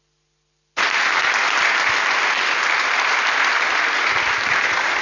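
Audience applauding, steady clapping broken by about a second of silence just after the start.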